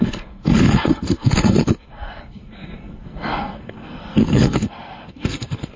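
Granite rock being scraped and rubbed by a climber's hands, shoes and clothing close to a body-worn camera. The sound comes in two loud rough bursts, one about half a second in and a shorter one about four and a half seconds in, with a smaller scuff near the end.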